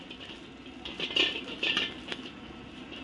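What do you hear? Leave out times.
Steel ladle scraping and knocking against a large wok as freshly fried rice is scooped out.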